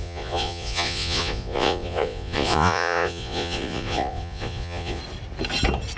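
Light metallic clinks and rubbing from hands working the deck belt onto a riding lawn mower's pulley, with one louder knock about two and a half seconds in.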